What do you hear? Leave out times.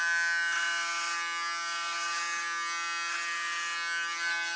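Electric hair clipper with a comb guard running with a steady hum. Over and over it gives a brief hiss as the blades cut through short hair on each stroke.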